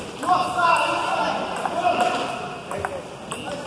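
Table tennis ball struck by bats and bouncing on the table during a rally, a few sharp clicks, two of them about three seconds in, half a second apart. Voices in the hall are heard at the same time.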